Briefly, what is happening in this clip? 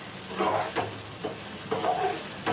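A slotted spatula stirring and scraping sevaiyan (vermicelli) around a pan on a gas burner in irregular strokes, over a steady sizzle. The vermicelli is cooking down the last of its water.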